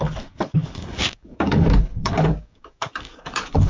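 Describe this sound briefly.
An interior door being opened in a small room, amid a string of irregular thuds, knocks and rustling movements.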